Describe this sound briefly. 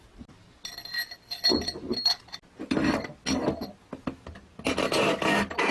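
Cast-iron body and metal parts of a Peugeot Frères coffee grinder being handled and fitted together.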